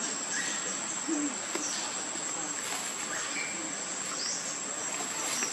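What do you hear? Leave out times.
Steady high-pitched insect drone of cicadas or crickets in forest.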